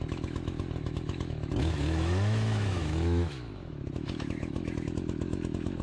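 Chainsaw idling with a fast, even pulse. About one and a half seconds in it is revved up to high speed for under two seconds, the pitch wavering, then it drops back to idle.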